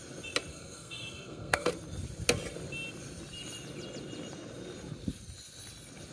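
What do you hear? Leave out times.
Steady outdoor background noise.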